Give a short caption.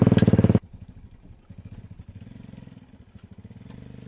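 Motorcycle engine running steadily under load as it drags a tine cultivator through the soil, loud and close.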